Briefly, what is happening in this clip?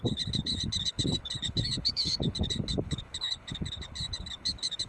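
Killdeer calling in rapid, repeated high notes that run on almost without pause, over a low, uneven rushing noise that swells and fades irregularly.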